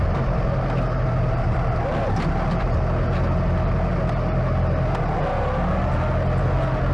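Compact tractor engine running steadily under load while its front loader pushes into a wooden pigsty, with a higher whine that wavers slightly in pitch and a few faint knocks.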